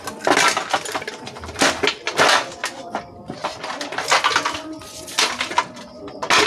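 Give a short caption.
Hammer blows and metal clanks as an electric rice cooker is dismantled. Irregular sharp knocks, some ringing briefly.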